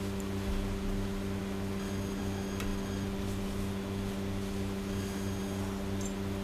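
Steady low electrical hum, a few pitches held together over a pulsing mains buzz, with a faint click near the middle.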